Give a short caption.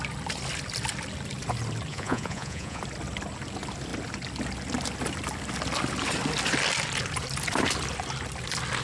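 Shallow muddy water splashing and draining through a plastic mesh basket as it is scooped along the bottom, with a steady trickle and a few sharp splashes or knocks.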